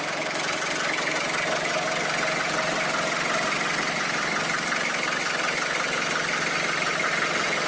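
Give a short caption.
Land Rover 88 Series III four-cylinder engine idling steadily.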